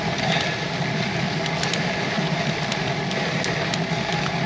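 Steady low rumble of a road bike rolling slowly uphill on a broken tarmac surface, picked up by a bike-mounted camera, with a few faint ticks.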